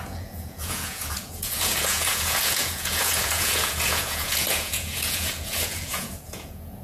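Rustling and crinkling of wrapping as items are rummaged out of a box, fading out near the end.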